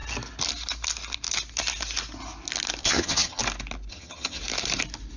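A baseball card pack's wrapper being pulled from the box, torn open and crinkled in the hands: a run of sharp crackles and rustles, loudest about three seconds in.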